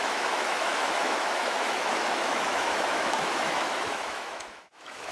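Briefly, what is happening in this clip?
Shallow river current running over gravel, a steady even rush.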